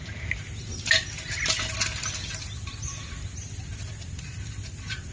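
Small clicks and rustling of prawns and small fish tipping out of a woven bamboo fish trap into an aluminium pot, with one sharp knock about a second in.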